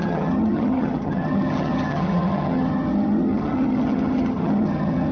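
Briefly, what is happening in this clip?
Rally car engine heard from inside the cabin, revving hard up and down through the gears with sharp drops at each shift, over a steady rumble of tyres on gravel and frequent knocks and clicks from the rough stage surface.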